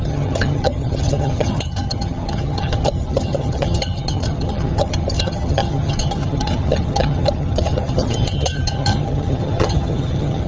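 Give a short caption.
Steel spoon stirring puffed rice in a stainless-steel container, clinking against its sides.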